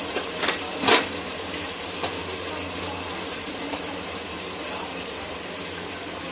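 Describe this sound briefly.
Tomato masala with kasuri methi sizzling steadily in oil over a low flame, the oil bubbling on top as a sign that the masala is fully fried.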